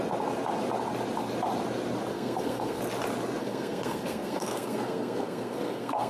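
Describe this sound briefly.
Ragdoll kittens playing with a shoe on a rug: scattered light knocks and taps.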